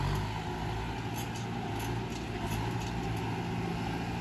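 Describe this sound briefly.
Farm tractor's diesel engine running under load as it pulls a disc plough through dry soil, a steady drone that swells and eases as the tractor works back and forth.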